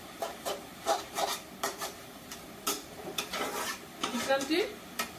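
A spatula scraping and knocking against a karahi as amaranth greens are stirred and fried, in irregular scrapes and taps.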